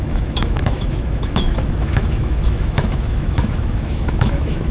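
Basketball bouncing on an outdoor concrete court: a series of sharp, irregularly spaced thuds over a steady low rumble.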